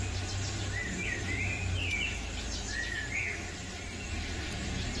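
Outdoor ambience: a small bird gives a few short chirps, one after another, over a steady low rumble.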